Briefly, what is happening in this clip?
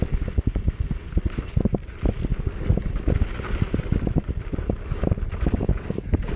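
Esker Hayduke hardtail mountain bike descending a bumpy dirt trail: a continuous dense clatter of knocks and rattles as the tyres and frame hit braking bumps, with wind noise on the handlebar microphone.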